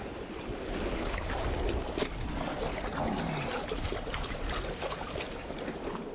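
Sea waves washing against shoreline rocks, with wind buffeting the microphone as a steady low rumble.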